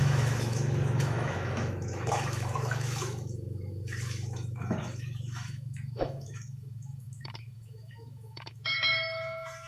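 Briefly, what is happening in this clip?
Hand washing with water: splashing and pouring from a plastic dipper into plastic basins, with knocks of plastic bowls and a wooden chopping board on concrete.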